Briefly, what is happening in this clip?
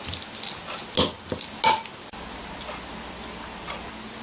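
Wooden spoon mixing rice, stir-fried kimchi and ham in a ceramic plate.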